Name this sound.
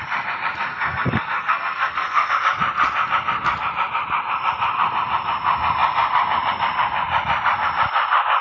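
model train sound decoder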